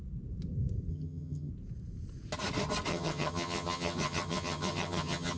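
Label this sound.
hand saw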